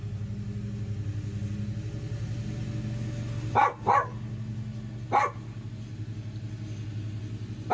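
A dog barking in short sharp barks: two quick ones about halfway through, another a second and a half later, and one more near the end, over a steady low hum.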